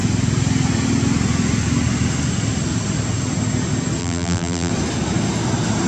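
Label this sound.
engine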